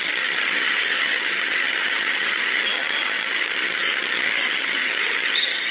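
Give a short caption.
Milling-cum-drilling machine with an ISO 40 spindle, running and cutting a hole in a metal plate on automatic down feed: a steady, loud machining noise.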